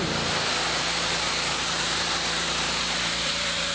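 Pressure washer running steadily: a constant motor drone under the hiss of the high-pressure water jet striking concrete.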